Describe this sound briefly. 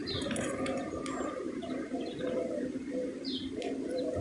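Small birds feeding at a seed feeder.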